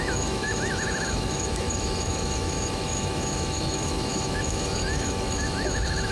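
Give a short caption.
Night insects, crickets, chirping in a steady run of short, high-pitched pulses.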